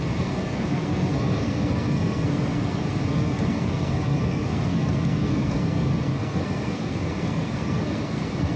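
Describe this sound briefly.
A car driving along an asphalt road, heard from inside the cabin: a steady low rumble of tyres and engine.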